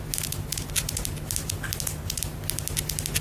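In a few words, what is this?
fingernails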